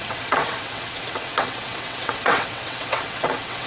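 Computer mouse clicking four times at uneven intervals, about a second apart, the third click the loudest, as menus and a settings dialog are opened.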